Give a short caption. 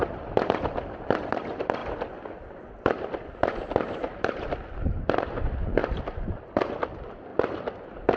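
Fireworks display.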